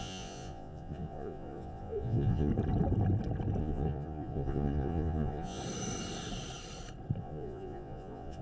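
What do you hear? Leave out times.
Scuba regulator breathing underwater.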